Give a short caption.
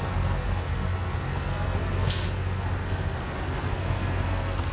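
Heavy diesel engine running steadily under a constant rumble.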